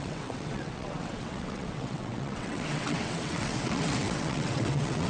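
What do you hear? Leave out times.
Wind buffeting the microphone over choppy river water, with waves washing.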